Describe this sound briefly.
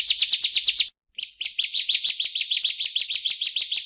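Ciblek (bar-winged prinia) calling a fast, unbroken string of high, sharp 'kriek-kriek-kriek' notes.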